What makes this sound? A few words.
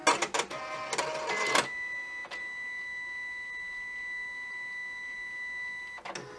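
card printer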